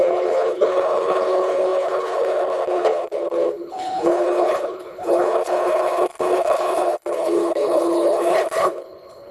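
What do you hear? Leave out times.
Coal-fired narrow-gauge steam locomotive Rio Grande Southern 20 blowing its chime steam whistle in the grade-crossing pattern, long, long, short, long.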